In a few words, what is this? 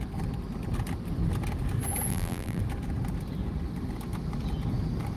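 car interior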